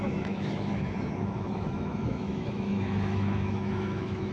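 An engine running steadily, a low even hum, with a faint click about half a second in and no gunfire.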